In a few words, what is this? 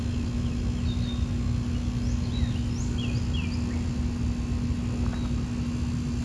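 ambient noise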